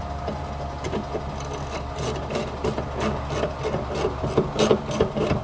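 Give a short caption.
Light clicking and rubbing of plastic and metal parts inside a minivan's sliding door as the window glass is fitted back onto its regulator.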